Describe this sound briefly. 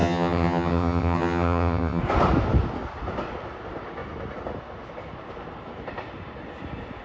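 Electric commuter train passing through the station without stopping.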